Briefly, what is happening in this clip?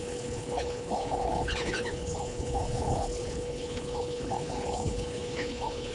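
Outdoor bush ambience of wild birds calling.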